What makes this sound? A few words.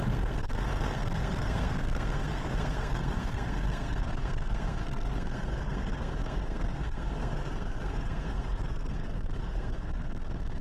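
car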